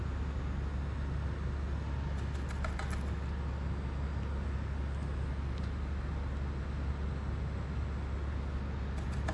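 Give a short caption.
Steady low background hum, with three light clicks.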